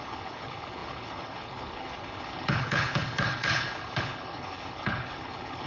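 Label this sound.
knife chopping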